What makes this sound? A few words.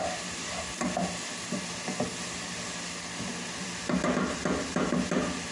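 frying food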